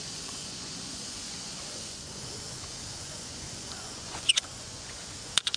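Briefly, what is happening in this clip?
Steady high-pitched hiss of outdoor forest ambience.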